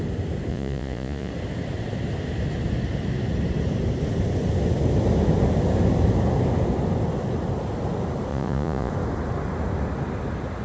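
Rough storm surf breaking on the shore: a big wave builds to its loudest crash about five and a half seconds in, then washes back and eases.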